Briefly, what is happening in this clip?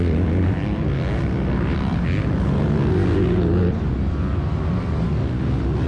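Several motocross bikes running around a dirt track, their engines revving up and down repeatedly as they accelerate and back off.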